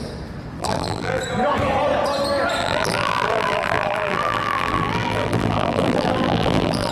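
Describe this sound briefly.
Basketball game sounds in a large gym: the ball bouncing on the hardwood court, sneakers squeaking and indistinct players' shouts, with the hall's echo.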